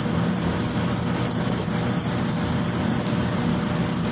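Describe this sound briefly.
Steady low hum of an aquarium filter pump running.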